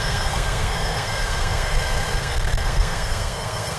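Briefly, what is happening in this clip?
Hawker Siddeley Nimrod MR2's Rolls-Royce Spey Mk 250 turbofans running on the ground: a loud jet roar with a high compressor whine.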